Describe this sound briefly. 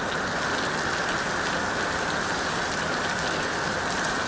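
Heavy rain falling steadily on hard surfaces: an even hiss packed with countless fine drop ticks, without let-up.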